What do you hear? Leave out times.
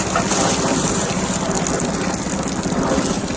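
Seaside ambience: wind on the microphone and small waves washing against the rocks of a seawall, a steady noise.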